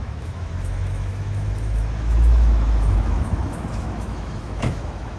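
Street traffic rumble that swells for about a second just after one and a half seconds in, with a single sharp click near the end.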